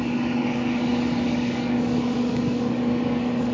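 A steady machine hum holding one constant low tone over a rushing noise, unchanging throughout.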